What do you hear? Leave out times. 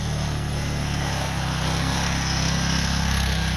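ATV engine running under load as it tows a round hay bale on a bale unroller through snow.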